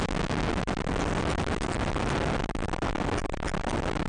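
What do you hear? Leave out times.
Skip Barber open-wheel race car's engine running hard at racing speed, recorded very loud.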